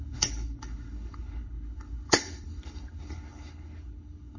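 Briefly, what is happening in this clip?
Soft nappa-leather handbag being handled and turned by hand: light rubbing and rustling.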